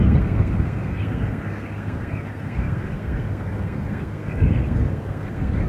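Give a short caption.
A large mixed flock of coastal waterbirds and waders on a mudflat, calling without a break in a dense chatter of many short, overlapping calls.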